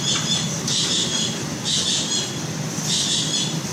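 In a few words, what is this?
kitten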